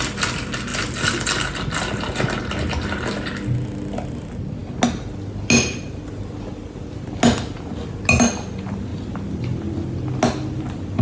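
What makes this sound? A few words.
spoon and bowl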